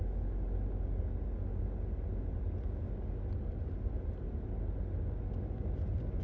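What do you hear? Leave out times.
Car driving along a road.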